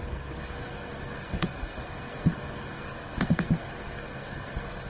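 Sharp computer mouse clicks over a faint steady hum: single clicks about one and a half and two and a half seconds in, then a quick run of three, the first two a double click.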